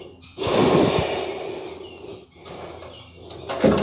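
A man's heavy breathing: a loud rushing exhale about half a second in and another near the end.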